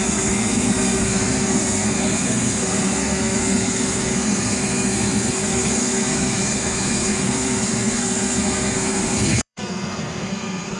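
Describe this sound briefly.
Twin turboprop engines of a Beech King Air 250 running steadily.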